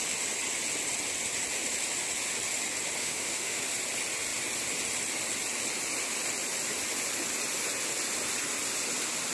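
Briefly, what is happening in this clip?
Waterfall: the steady, full rush of falling water, holding an even level throughout.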